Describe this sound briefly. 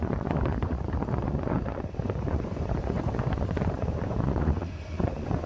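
Cessna 172 Skyhawk's engine and propeller running, heard from inside the cockpit and mixed with heavy wind rushing and buffeting over the phone's microphone.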